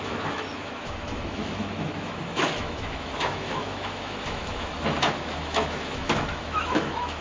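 Automated side-loader garbage truck's diesel engine running while its hydraulic arm lifts a wheeled polybin, tips it into the hopper and sets it back down. A series of sharp knocks and bangs comes from about two seconds in, as the bin is shaken out and knocks against the arm and the truck.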